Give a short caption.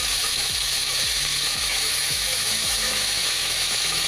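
Long beans sizzling loudly and steadily in hot oil in a saucepan. The sizzle starts suddenly as the beans go into the pan.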